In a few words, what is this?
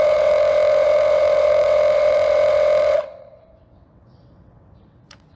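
tire inflator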